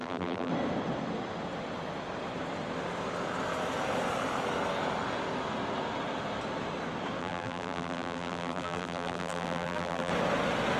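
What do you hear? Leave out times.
Steady rumble of engines and road traffic, swelling a few times, with no distinct single event standing out.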